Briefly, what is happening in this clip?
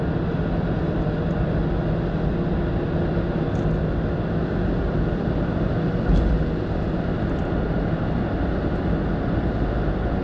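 A Toyota Yaris Verso's 1.3-litre four-cylinder petrol engine pulls hard under full throttle at high speed. It is heard from inside the cabin over steady road and wind noise, and its note rises only slowly as the car climbs from about 130 to 180 km/h.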